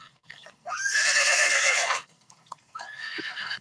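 Recorded horse whinnying, played back from an animal-sounds video: one long neigh that rises at its start about a second in, then a shorter, fainter one about three seconds in.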